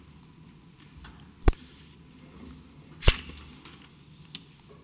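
Two sharp knocks about a second and a half apart, each with a brief ring-out, then a faint tick near the end.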